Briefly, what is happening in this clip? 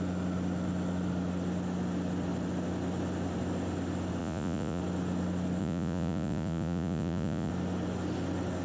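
Steady drone of a Bombardier Q400's twin Pratt & Whitney PW150A turboprops and six-blade propellers heard inside the cabin during the climb-out, with a strong low propeller hum.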